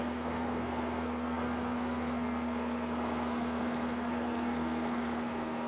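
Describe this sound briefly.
Cabin drone of the MS.880B Rallye's four-cylinder air-cooled Continental O-200 engine and propeller running steadily at reduced power in flight, heard inside the cockpit with airflow noise.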